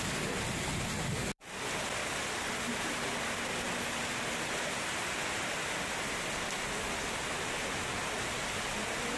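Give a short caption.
Heavy rain pouring onto a flooded street and brick paving, a steady hiss of falling water.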